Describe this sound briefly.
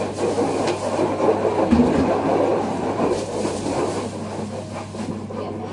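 Homemade glue slime being kneaded and squeezed in the hands close to the microphone: a continuous run of small squishing and crackling sounds. The slime is stiff and breaking apart rather than stretching.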